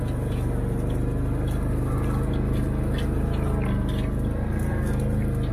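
Four-wheeler (ATV) engine running at a steady speed while riding, with a few faint ticks and rattles over it.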